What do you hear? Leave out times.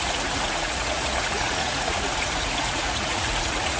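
Small stream of water trickling and splashing steadily down a rocky cascade.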